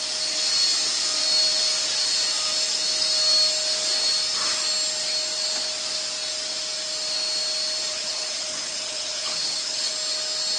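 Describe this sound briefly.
Steady machine whir with a constant hum and a high thin whine, unchanging throughout, with a few faint ticks.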